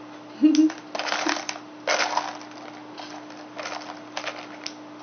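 Plastic beads rattling and clicking in a plastic box as hands rummage through them, in uneven clattering bursts. About half a second in comes a short, loud vocal sound.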